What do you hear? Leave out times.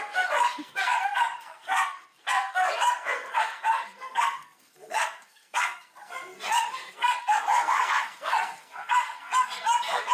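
Two Siberian huskies vocalizing as they play-fight: a near-continuous string of short, pitched barks and yips, with a few brief lulls.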